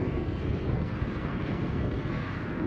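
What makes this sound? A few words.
helicopter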